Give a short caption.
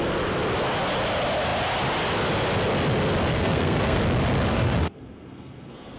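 Jet engine roar from a formation of Blue Angels F/A-18 Super Hornets making low passes.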